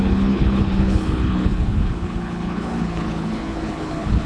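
A boat's outboard motor running steadily, its pitch easing slightly lower about halfway through.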